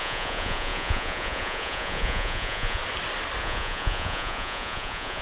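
Mountain stream running over rocks close by: a steady, loud rush of water.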